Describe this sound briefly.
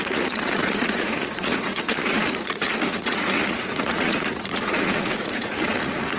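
Mountain bike riding fast down a dirt and loose-gravel trail: steady tyre noise on the ground with frequent sharp clicks and rattles from the bike.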